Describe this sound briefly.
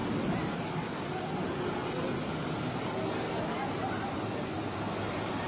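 A passenger train running through floodwater over the tracks: a steady rush of churning, splashing water pushed aside by the train, with a crowd chattering.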